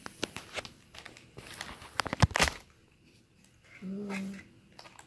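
A small cardboard trading-card box being opened by hand: a run of crinkles, crackles and tearing clicks as the flap is pulled open, the loudest about two and a half seconds in.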